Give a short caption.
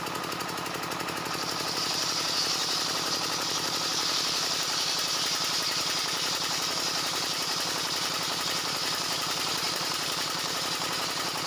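Homemade belt-driven bench circular saw with a 24-inch blade running steadily with a rapid pulsing drone.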